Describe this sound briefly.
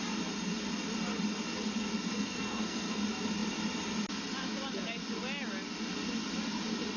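Steady loud hiss of steam escaping from a standing BR Standard Class 4 steam tank locomotive, over a steady low hum.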